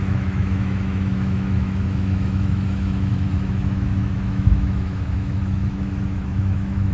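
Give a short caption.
Road traffic.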